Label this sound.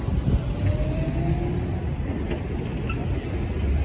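bus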